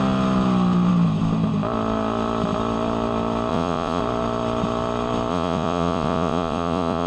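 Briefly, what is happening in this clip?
Dirt bike engine heard on board while riding, its pitch rising and falling with throttle and gear changes.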